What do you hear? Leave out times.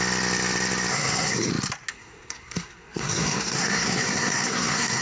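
Kawasaki TG24 24 cc two-stroke brush-cutter engine pull-started, idling.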